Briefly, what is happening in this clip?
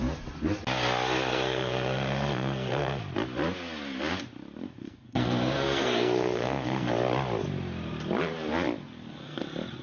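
Dirt bike engines revving hard, pitch sweeping up and down again and again under full throttle on a steep sand hill climb, breaking off abruptly several times.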